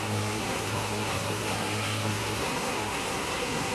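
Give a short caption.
Steady rain sound, an even hiss with no breaks, with a low hum underneath that grows and fades in strength.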